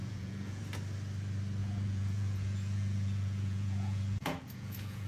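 A machine running with a steady low hum. A faint click comes about half a second in, and a sharp knock about four seconds in, after which the hum is a little quieter.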